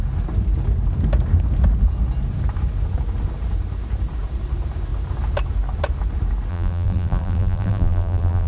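Low rumble inside a Subaru's cabin as it rolls over a rough gravel and dirt track, tyres and suspension working over the bumps. A few sharp clicks cut through, two of them close together about five and a half seconds in.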